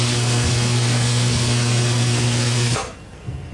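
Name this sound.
Tesla coil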